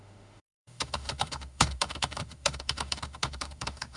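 Typing on a computer keyboard: a fast, irregular run of key clicks starting about a second in.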